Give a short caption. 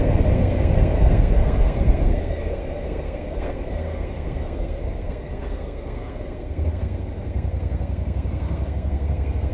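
Honda NC700X motorcycle's 670 cc parallel-twin engine under way.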